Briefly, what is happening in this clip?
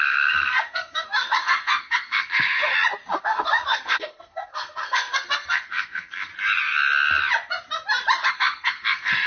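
A recorded laugh looped over and over.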